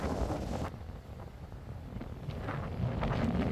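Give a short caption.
Wind buffeting the microphone in a loud, low rumble that comes in gusts.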